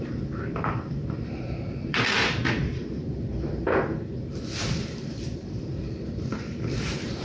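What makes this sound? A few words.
plastic bag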